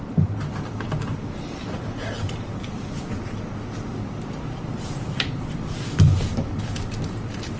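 Trading cards and packs being handled on a table, with a soft knock about half a second in and a sharper thump about two-thirds of the way through, over a low steady hum.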